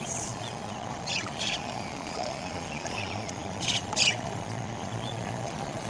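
Short high-pitched animal chirps, mostly in quick pairs, the loudest pair about four seconds in, over a steady low hum.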